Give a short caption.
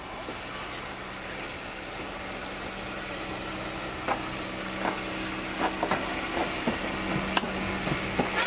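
Steam tank locomotive WTK 4 (ÖBB 392.2530) moving slowly while shunting: a steady hiss of steam over a low hum.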